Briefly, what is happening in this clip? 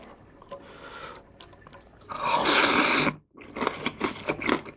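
Close-miked eating of soupy instant ramyeon.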